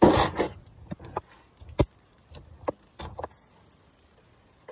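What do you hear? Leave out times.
Handling noises while rummaging through the fan's box and parts.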